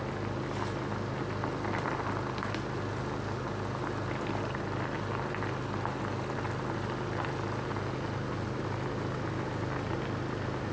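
Sauce boiling steadily in a stainless steel pan of simmering fish, with a few sharp pops, the loudest about two and a half seconds in.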